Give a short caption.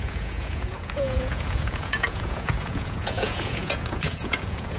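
Split kindling crackling as it burns in a folding metal fire pit: scattered sharp pops over a steady low rumble.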